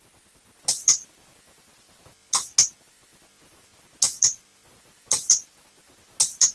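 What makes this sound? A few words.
computer clicks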